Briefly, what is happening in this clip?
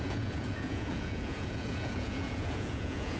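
BNSF double-stack intermodal freight train's container well cars rolling past, a steady, loud noise of steel wheels running on the rails.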